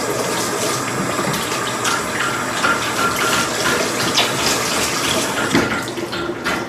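Kitchen tap running while hands are washed under it: a steady rush of water that eases off near the end.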